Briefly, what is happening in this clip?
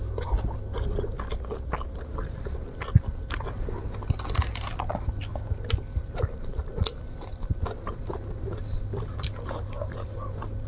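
Close-miked eating sounds: chewing and crunching of fried flatfish and rice, with many small mouth clicks and smacks.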